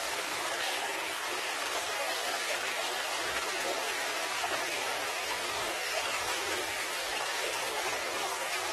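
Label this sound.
hiss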